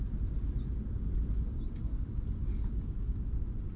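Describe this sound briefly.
Airbus A321 cabin noise while the airliner rolls along the runway and taxiway after landing: a steady low rumble from the engines and the wheels on the pavement.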